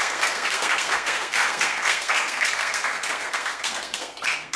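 Audience applauding: a dense patter of many hands clapping that thins and stops just before the end.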